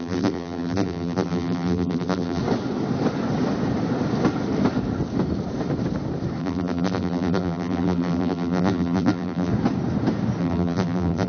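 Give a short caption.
Railway passenger coach running along the track, a steady rumble with frequent irregular clicks and knocks from the wheels over the rails, heard from inside the carriage.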